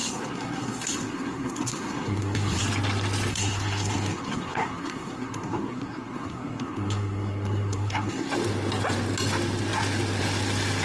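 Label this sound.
frying food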